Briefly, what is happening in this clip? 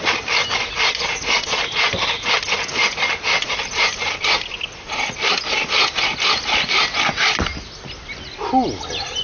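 Hand saw rasping through a log in quick back-and-forth strokes, with one short pause.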